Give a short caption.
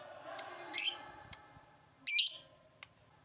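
A Fischer's lovebird calling.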